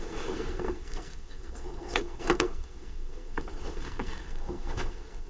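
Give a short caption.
Hyundai sliding mitre saw being adjusted by hand, its head tilted to a 42-degree bevel: scattered clicks, knocks and rattles of its metal and plastic parts.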